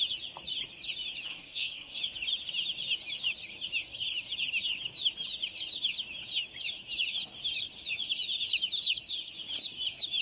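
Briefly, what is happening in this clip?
A large flock of young broiler chicks peeping nonstop, a dense chorus of short, high cheeps.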